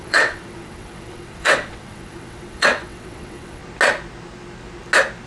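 A woman repeatedly saying the isolated consonant sound /k/, five times at about one per second: each a short, sharp puff of air with no voice behind it, the quiet unvoiced sound of the letter K.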